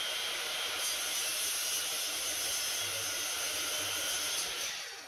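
Makita sliding compound mitre saw running and cutting through a thick hardwood board with a steady, loud whine, fading near the end.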